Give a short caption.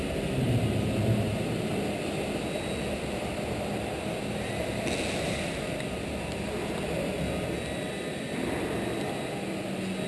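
HobbyZone Champ RC plane's small electric motor and propeller buzzing in flight in a large sports hall, a faint whine that shifts in pitch now and then, over a steady background rumble.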